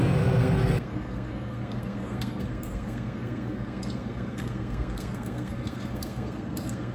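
Food in a wok being stirred on a portable gas stove for about a second, cutting off abruptly; then quiet eating, with faint chewing and scattered small clicks of a metal spoon and chopsticks.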